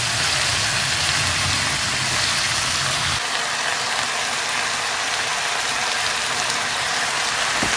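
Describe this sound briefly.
Pork hock pieces sizzling in hot oil in a nonstick frying pan.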